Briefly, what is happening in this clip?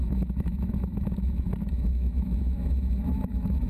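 Steady heavy rumble of wind buffeting the camera microphone while an electric-assist mountain bike rides a rocky gravel trail, with tyre crunch and scattered sharp rattling clicks from the bike over stones.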